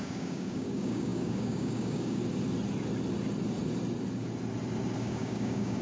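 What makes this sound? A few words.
aircraft engine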